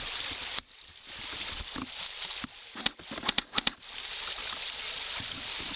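Small stream rushing over rocks, a steady hiss that drops away briefly about a second in and returns. A little past halfway comes a quick run of about five sharp clicks or knocks, the loudest sounds.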